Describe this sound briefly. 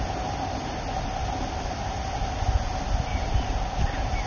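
Steady high-pitched chorus of insects singing in a summer hay meadow, unbroken throughout, over a low rumble on the microphone.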